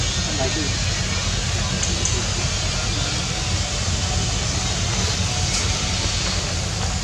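Steady outdoor forest noise with a low rumble like wind on the microphone, unchanging throughout.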